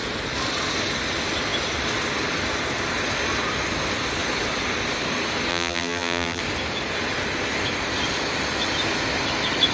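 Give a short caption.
Steady background rumble of distant traffic.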